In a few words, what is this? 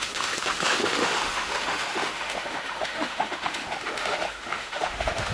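dogs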